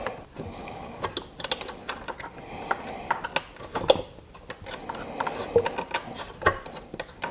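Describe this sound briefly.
Irregular light clicks and taps of a hex socket and wrench on a bracket bolt being turned and tightened by hand, with a few sharper metallic knocks.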